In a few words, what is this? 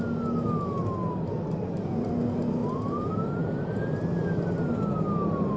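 police siren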